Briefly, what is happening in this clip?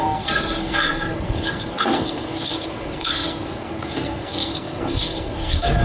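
Bird chirping.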